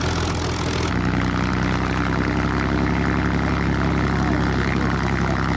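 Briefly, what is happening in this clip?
North American P-51D Mustang's Merlin V12 engine running at a steady idle, its propeller turning, with a deep even beat.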